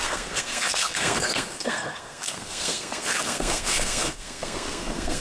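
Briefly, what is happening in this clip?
Nylon shell of a Lost Horizon sleeping mat rustling and swishing in irregular scuffs as it is folded and rolled up tightly on a cot.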